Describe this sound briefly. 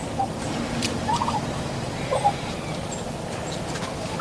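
Chickens and turkeys giving scattered short, soft calls, with a few faint clicks between them.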